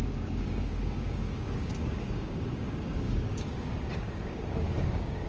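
Shuttle van driving, heard from inside the cabin: a steady low engine and road rumble, with a short knock at the start and a few faint clicks.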